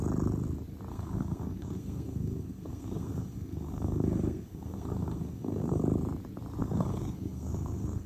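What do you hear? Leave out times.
Grey long-haired domestic cat purring steadily and contentedly, the low rumble swelling and easing in a regular rhythm with each breath.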